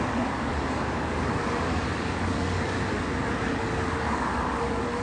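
Bulleid West Country class steam locomotive City of Wells approaching slowly on the adjacent track: a steady rumble and hiss, with a faint steady hum through most of it.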